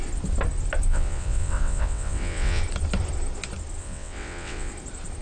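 Hand tools clicking and tapping as a Torx key and socket work the chain-brake screws out of a chainsaw: a scattering of short, sharp clicks at irregular intervals.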